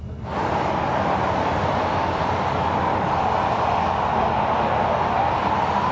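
Steady hiss and hum of traffic and outdoor air through the field reporter's open microphone on a live link, cutting in suddenly about half a second in. The line is open, but no voice comes through it yet.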